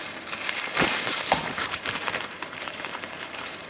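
Pink plastic bubble-wrap packaging crinkling softly as it is handled and pulled open, with one sharp crackle about a second in.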